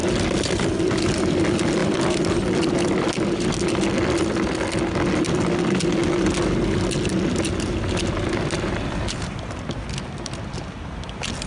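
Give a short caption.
Wheeled suitcase being pulled over tarmac and paving: a steady rolling hum from the wheels with many small clicks from bumps in the surface.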